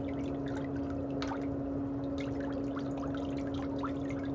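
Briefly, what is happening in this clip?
A steady low hum runs throughout, with faint clicks scattered over it.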